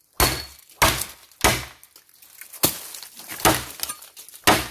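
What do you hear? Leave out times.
Shovel blade chopping into bamboo culms.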